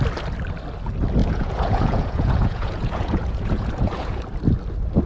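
Wind rumbling on the microphone over seawater washing around shoreline rocks.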